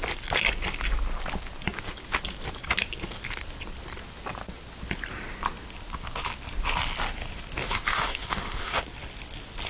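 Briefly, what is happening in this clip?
Close-miked eating of a kouign-amann: the crisp caramelized, flaky pastry crackles and crunches with each bite, and moister chewing comes between bites.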